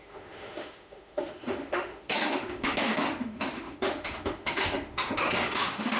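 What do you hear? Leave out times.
Kitchen dishes and utensils being handled: an irregular series of clinks, knocks and clatters.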